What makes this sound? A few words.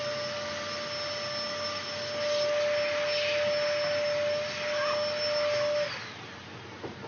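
electric motor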